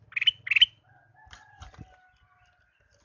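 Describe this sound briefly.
Male ruby-throated bulbul (kutilang emas) giving short, sharp calls.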